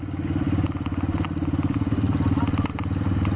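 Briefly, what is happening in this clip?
Motorcycle engine running steadily while riding along, with frequent crackles over it.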